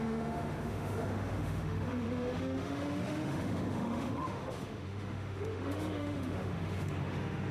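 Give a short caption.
Several race car engines passing at speed, their pitch rising and falling through gear changes and overlapping as one car follows another.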